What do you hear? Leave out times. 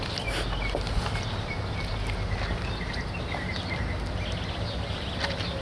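Outdoor ambience.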